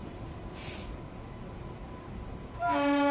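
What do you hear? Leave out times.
Passenger train running on the rails with a steady rumble, heard from a coach of a train hauled by a WAP-7 electric locomotive.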